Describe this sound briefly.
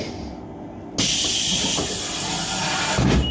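Home-built Arduino-controlled can filler cycling.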